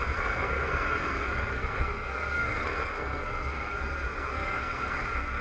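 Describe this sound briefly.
Suzuki ATV engine running steadily under way on a dirt trail, its pitch wandering up and down a little with the throttle, over a steady whine and a heavy low rumble.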